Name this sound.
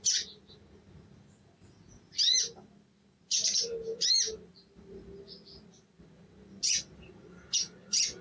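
sunbird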